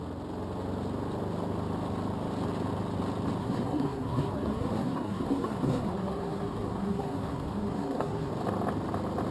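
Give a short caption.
Single-engine propeller of an SD-1 Minisport microlight heard from inside the cockpit, going up to full power for takeoff.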